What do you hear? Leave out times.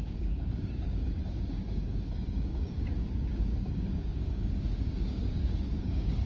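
A Union Pacific manifest freight train's cars rolling past: a steady rumble of steel wheels on rail.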